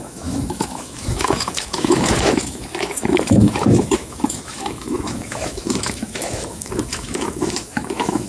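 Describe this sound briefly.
Zebu cattle eating from a plastic tub.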